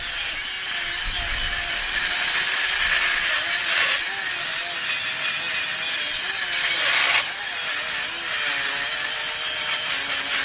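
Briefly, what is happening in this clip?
Bosch GWS 20-230 9-inch angle grinder with an abrasive cut-off disc cutting through a steel railway rail: a loud, steady high whine and grinding. The pitch wavers and dips sharply now and then as the disc bites into the steel.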